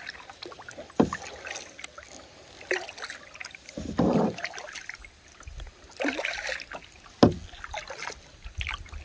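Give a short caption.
Kayak paddling on calm lake water.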